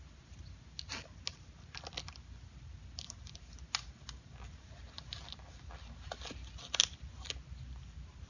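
Shoelaces on an Air Jordan 5 sneaker being pulled and tied by hand: faint scattered rustles and scrapes with a few small clicks, the sharpest about three and a half and six and a half seconds in.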